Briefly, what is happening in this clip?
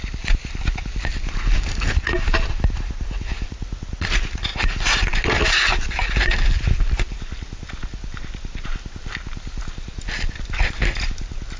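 Footsteps on a dirt trail: a quick, uneven run of scuffs and knocks over a low rumble, mixed with handling noise on the action camera.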